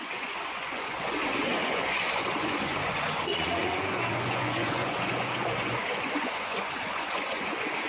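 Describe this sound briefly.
Water rushing along a narrow irrigation channel.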